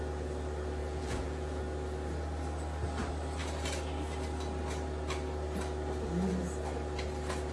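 A steady low mechanical hum, with light scattered clicks and rustles of artificial fall leaves and stems being handled as a pipe cleaner is twisted around a branch of the swag.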